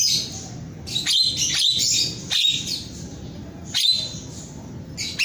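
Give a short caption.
Caged jalak (myna) calling.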